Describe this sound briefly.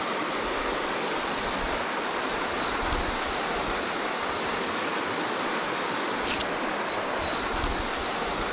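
Shallow creek riffle rushing steadily over stones, with a low rumble of wind on the microphone now and then.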